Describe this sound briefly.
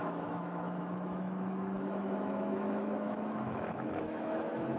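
Car exhaust fitted with a Bassani X-pipe and Dynomax resonators droning under steady acceleration.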